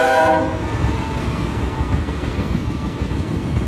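BNSF freight locomotive's air horn finishing its blast, cutting off under a second in, then the steady rumble and wheel noise of the freight train's autorack cars rolling past.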